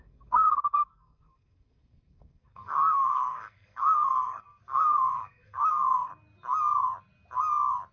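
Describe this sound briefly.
Zebra dove (perkutut) calling.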